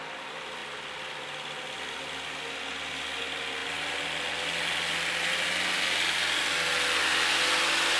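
Engine of a truck-mounted forklift running as it drives, growing steadily louder from about three and a half seconds in as it comes closer.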